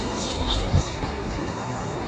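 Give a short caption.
Small birds chirping and twittering in quick runs.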